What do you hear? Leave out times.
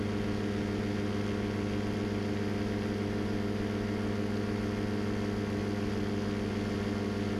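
Paramotor engine and propeller running at a steady cruise throttle in flight, a loud, even drone that holds one pitch throughout.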